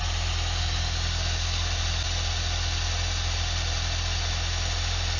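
Ford Fiesta ST150's 2.0-litre four-cylinder engine idling steadily from cold, with the coolant header tank cap off while air is bled from the cooling system.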